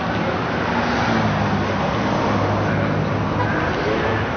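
A motor vehicle engine running steadily, its low hum swelling about a second in and holding, with traffic noise around it.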